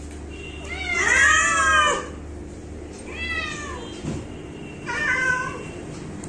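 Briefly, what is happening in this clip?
Several domestic cats meowing in turn, four meows in all.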